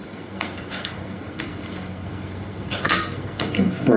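Light clicks and taps of a screwdriver and small valve parts being handled at a brass backflow preventer, a handful of separate ticks with a louder cluster about three seconds in.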